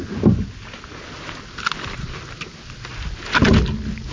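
Knocks and thumps on the plastic kayak deck while a freshly landed bass is handled and unhooked: one sharp thump about half a second in and a longer knock with rustling past three seconds.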